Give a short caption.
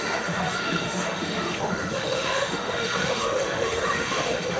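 Borewell drilling rig running: a steady, dense mechanical noise that does not let up.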